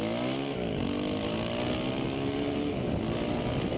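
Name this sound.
motorcycle engine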